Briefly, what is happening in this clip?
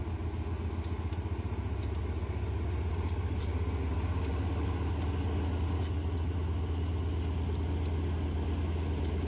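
Diesel-electric locomotive engine running with a deep, steady hum that grows gradually louder.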